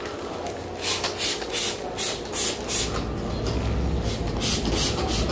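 Hands rubbing through a dog's long, thick coat, making faint swishing strokes about two or three a second, working dry shampoo into the fur.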